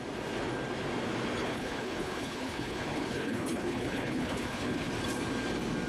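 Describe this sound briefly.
Freight train auto-rack cars rolling past close by: a steady rumble of steel wheels on rail. A thin, steady high squeal runs through it, with scattered sharp clicks and clanks from the wheels and couplers.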